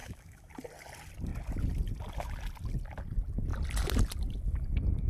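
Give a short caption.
Wind buffeting the microphone in gusts, a heavy low rumble, with choppy water lapping close by.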